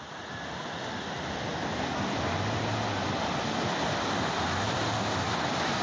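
Ocean surf breaking and washing up on a sandy beach: a dense, steady rush that fades in over the first couple of seconds and then holds.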